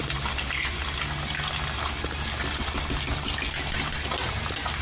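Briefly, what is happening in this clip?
Beaten egg frying in a thin layer of oil in a nonstick pan.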